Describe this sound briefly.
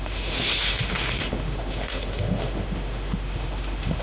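Guinea pig and rabbit eating and moving about in loose hay: scattered small crunches, clicks and rustles.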